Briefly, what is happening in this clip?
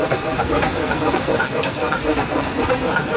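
Fowell steam traction engine in steam: a steady hiss of escaping steam under a quick, regular beat from the running engine.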